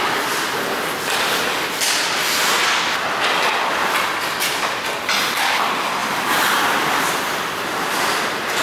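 Ice hockey practice: skate blades scraping and carving across the ice, with scattered sharp knocks of sticks and pucks striking.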